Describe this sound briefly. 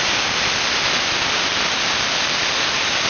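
Holmes-type pop safety valves on a Romulus-type miniature steam locomotive blowing off.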